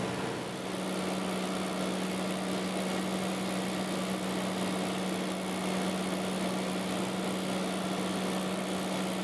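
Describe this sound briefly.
Cessna 210's six-cylinder piston engine and propeller drone steadily in cruise, heard inside the cabin, with a steady low hum and rushing air noise.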